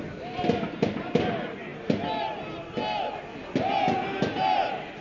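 Football supporters chanting in the stands, with a drum beating along about once or twice a second.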